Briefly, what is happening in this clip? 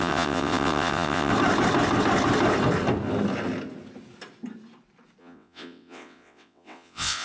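Ford 8N tractor's starter cranking the four-cylinder flathead engine over in a steady pulsing rhythm without it firing.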